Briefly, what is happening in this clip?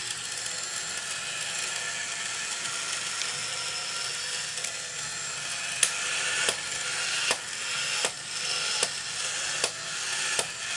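Nomura Charley Weaver Bartender battery-operated tin toy running: its small electric motor and gears whir steadily.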